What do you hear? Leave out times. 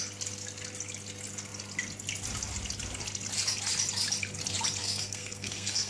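Water trickling and splashing down a small built-in terrarium waterfall, with a steady low hum underneath.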